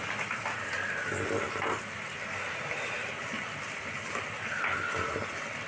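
A person sipping chicken soup from a mug: two short slurps, about two seconds and five seconds in, over a steady faint hiss.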